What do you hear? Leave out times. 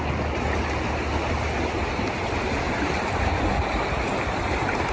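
Running stream water.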